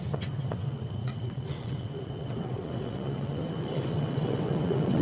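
Crickets chirping faintly in short high chirps every half second or so, over a steady thin high trill.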